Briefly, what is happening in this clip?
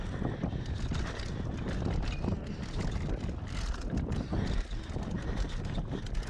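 Downhill mountain bike ridden fast over a dirt trail: wind buffeting the microphone and the tyres on dirt run throughout, with frequent rattling knocks as the bike hits roots and bumps.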